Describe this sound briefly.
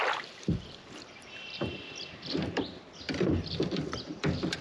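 Plastic kayak and gear being handled.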